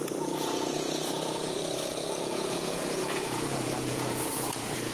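A motor vehicle's engine running steadily, with one sharp click close to four and a half seconds in; the sound cuts out just before the end.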